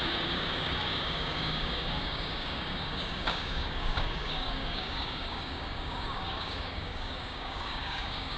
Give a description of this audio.
Walking in the market, Traffic sound, Vendors, motorcycle